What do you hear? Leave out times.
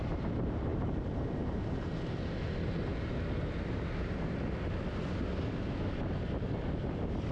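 Wind rushing over the camera microphone on a moving motorcycle, with the bike's engine and road noise running steadily underneath.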